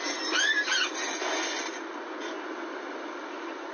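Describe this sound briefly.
Volvo crawler excavator working.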